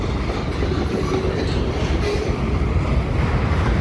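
Double-stack intermodal well cars rolling past on the rails: a steady low rumble of steel wheels, with faint scattered clicks.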